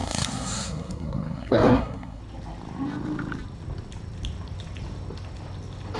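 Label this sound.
cat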